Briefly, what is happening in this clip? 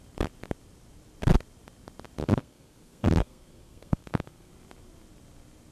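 Steady radio static hiss from an analog FPV video receiver, broken by a string of sudden loud crackling bursts where the signal breaks up.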